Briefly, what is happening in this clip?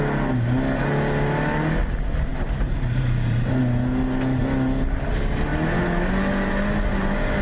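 Race car engine heard from inside its cabin, revving up and down through gear changes and corners.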